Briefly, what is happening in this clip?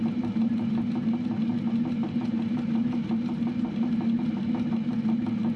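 Techsew 2750 Pro cylinder-arm sewing machine stitching leather, its motor running at a steady speed with one strong hum.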